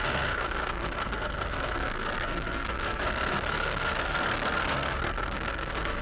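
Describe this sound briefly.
Quad bike (ATV) engine running steadily at speed while climbing a sand dune, with wind rushing over the mounted camera's microphone. It is very loud and holds an even pitch throughout.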